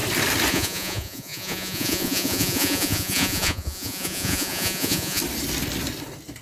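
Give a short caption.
LEGO 12V train running past on its metal-railed track.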